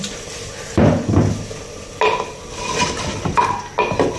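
Wooden spoon stirring in a clay cooking pot (handi), knocking against the pot's side: a series of sharp, irregularly spaced knocks, several leaving a brief ring.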